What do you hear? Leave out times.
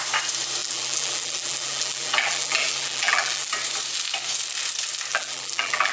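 Ginger slices frying in hot sesame oil in a stainless steel saucepan, a sizzle with scattered crackles and pops.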